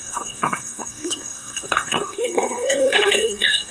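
Baby macaques eating porridge from a plastic bowl: scattered soft clicks and smacks, with a short wavering animal call about two and a half seconds in.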